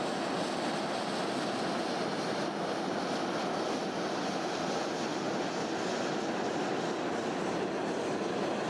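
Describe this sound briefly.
Steam hissing steadily from a volcanic fumarole, an even, unbroken rush of noise.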